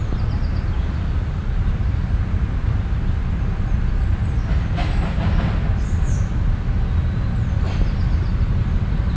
cologne, stadtgarten, weg, schranke
parkambiencen
project:
klang raum garten - fieldrecordings
7 May, ~21:00